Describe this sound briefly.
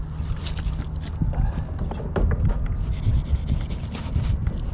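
Knife scraping along a striped bass on a cutting board while the fish is held and shifted: a run of short scraping strokes with scattered sharp knocks.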